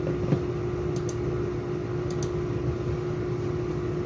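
Steady mechanical hum with one constant tone and a low rumble, and two faint, sharp double clicks a little over a second apart.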